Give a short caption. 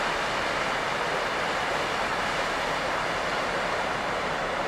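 Steady rushing of water from a passing cargo ship's bow wave, an even hiss with no distinct engine note.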